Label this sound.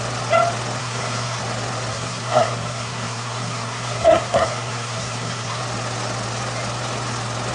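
dog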